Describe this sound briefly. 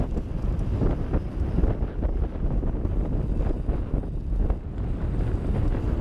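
Loud, constant wind rush on a helmet-mounted GoPro's microphone while mountain biking at speed down a dirt trail. It is mixed with tyre noise and frequent brief knocks and rattles from bumps in the trail.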